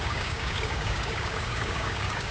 Compton Spring/Town Branch Tributary, Bentonville, Arkansas, USA - Shore Lunch
Recording of Compton Spring/Town Branch Tributary near Shore Lunch artwork from Art Trail
Arkansas, United States, 22 April 2022